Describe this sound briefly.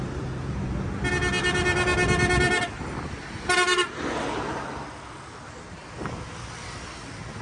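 Road traffic with vehicles passing, and a vehicle horn blowing.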